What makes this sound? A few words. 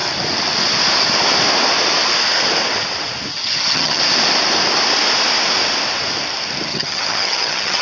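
wind and water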